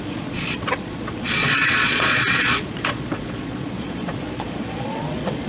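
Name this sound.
electric fillet knife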